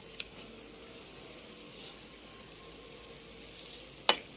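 A cricket chirping in a steady, fast, even pulse, about ten pulses a second. Near the end, two sharp clinks of a metal spoon against the aluminium cooking pot.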